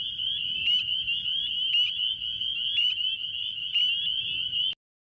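Spring peepers calling: a dense chorus of high, rising peeps, with one louder peep about once a second from a calling male close by, cutting off suddenly near the end.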